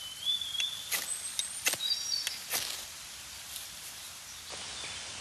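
Several short, sharp scrapes and clicks, about four in the first three seconds, as a knife is struck over a dry-grass tinder bundle to light a fire, with birds chirping in the background.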